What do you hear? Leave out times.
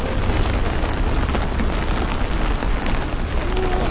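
Rain falling on a wet paved street, a dense patter of drops hitting the ground.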